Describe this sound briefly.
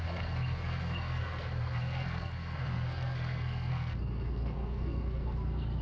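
Outboard motor on a small aluminium boat running steadily as the boat moves off, a low, even hum.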